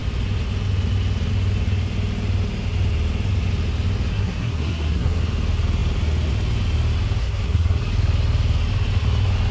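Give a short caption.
BMW R 1200 RT's 1170 cc boxer twin idling steadily with a low, even rumble.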